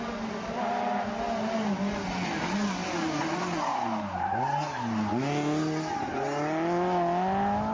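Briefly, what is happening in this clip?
Lancia 037 rally car engine coming up the road under power.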